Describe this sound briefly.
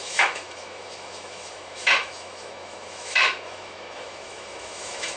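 Clothes rustling as they are handled and folded by hand.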